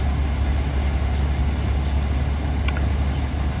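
A car engine idling steadily, a low even hum, with one faint click about three seconds in.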